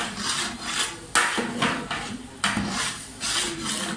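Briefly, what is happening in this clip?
Metal ladle scraping and clinking against the side and bottom of a large aluminium pot while stirring a wet biryani mixture.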